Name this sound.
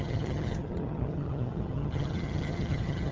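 fishing reel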